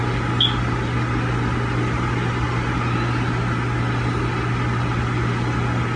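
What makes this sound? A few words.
machine hum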